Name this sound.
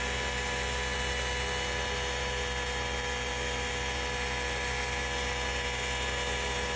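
RC helicopter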